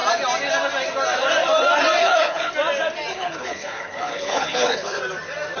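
Several voices talking over one another: steady crowd chatter with no single clear speaker.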